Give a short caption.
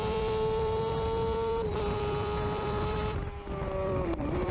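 Suzuki GSX-R600 inline-four engine at high revs on a track lap.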